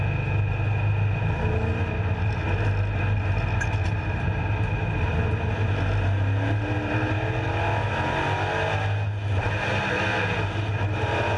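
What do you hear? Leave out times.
Street Stock race car's engine heard from inside the cockpit, running hard with its pitch rising and falling over and over as the throttle is opened and lifted.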